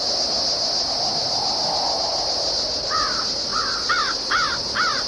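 A crow cawing six times in quick succession, about two caws a second, starting about halfway through, over a steady high insect drone.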